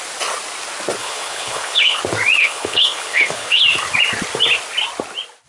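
Walking footsteps on a trail, irregular soft knocks, with a wild bird singing a string of quick, high chirps from about one and a half seconds in. The sound drops out abruptly for a moment just before six seconds.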